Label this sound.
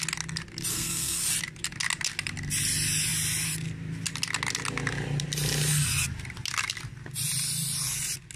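spray can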